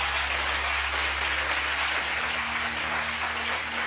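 Studio audience applauding, slowly dying down toward the end.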